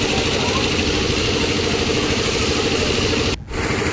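Engine-driven water pump running steadily, driving a hose jet that sprays water to wash flood silt off the steps, with a hiss of spray over the engine's hum. The sound drops out briefly near the end.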